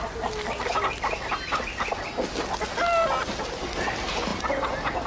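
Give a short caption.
Chickens clucking.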